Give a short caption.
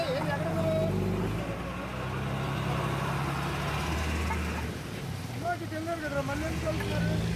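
Road traffic: a heavy lorry's engine runs close by.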